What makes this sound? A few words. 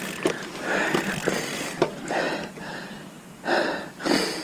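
breathing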